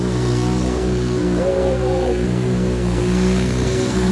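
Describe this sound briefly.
Can-Am Renegade XMR 1000R ATV's V-twin engine idling.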